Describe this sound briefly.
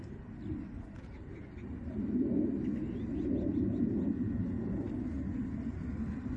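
Multirotor agricultural sprayer-fogger drone in flight, its motors and propellers droning steadily with a swelling low rumble.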